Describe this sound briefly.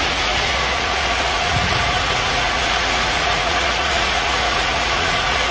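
CNC-converted Little Machine Shop X2D mini mill running steadily, its belt-driven spindle turning an end mill that cuts into a wooden board.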